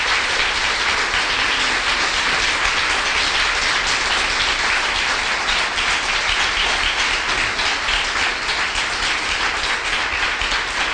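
Audience applauding: a dense, steady wash of many people clapping.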